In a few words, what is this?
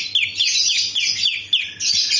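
songbird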